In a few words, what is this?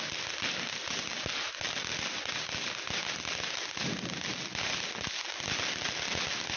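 firework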